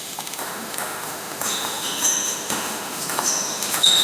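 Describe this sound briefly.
Table tennis doubles rally.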